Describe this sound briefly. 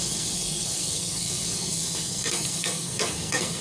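Khoya dough balls for gulab jamun deep-frying in oil in a kadhai: a steady sizzle.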